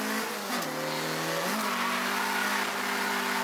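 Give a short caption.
Drift car's engine held at high revs.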